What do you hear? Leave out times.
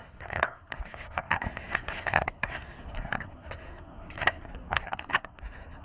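Handling noise from a camera being moved and set down.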